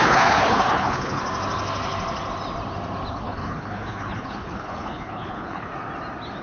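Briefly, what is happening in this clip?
Diesel-hauled CSX freight train approaching, its locomotive running with a steady low rumble.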